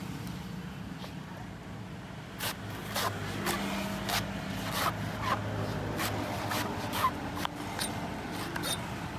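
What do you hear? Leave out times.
Large knife chopping and shaving the husk off a young coconut on a wooden chopping block.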